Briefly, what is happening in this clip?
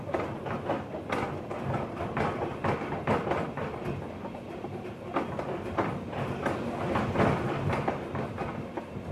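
Train running along the track.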